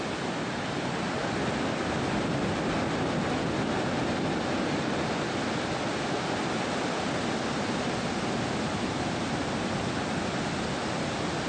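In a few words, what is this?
surf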